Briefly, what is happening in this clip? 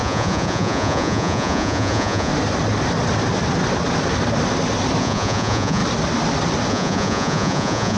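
Small creek waterfall pouring over and around boulders, a steady rush of water.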